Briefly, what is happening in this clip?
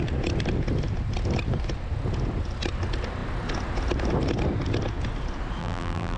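Wind buffeting the microphone of a camera riding along on a moving bicycle: a steady low rumble, broken by many small sharp clicks and rattles.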